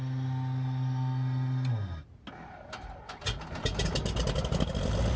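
The fuel-injected 300 hp Continental IO-520 engine of a modified Cessna 182 runs with a steady drone that dies away about one and a half seconds in. About a second later it starts with a quick string of sputtering pops, then catches and runs roughly.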